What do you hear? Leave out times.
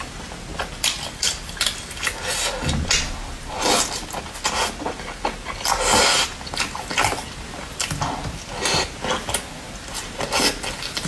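Close-up mouth sounds of biting into and chewing a broth-soaked fried dough stick (youtiao): irregular soft wet smacks and bites.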